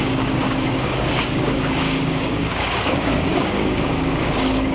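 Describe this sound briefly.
Small harbour ferry's engine running under the deck with a loud, steady hum, its pitch shifting several times as the boat comes alongside the landing.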